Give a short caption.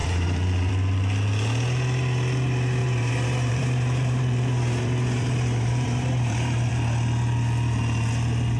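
Oliver 77 Row Crop tractor's six-cylinder engine pulling a weight-transfer sled under load. It runs steadily at a lower pitch.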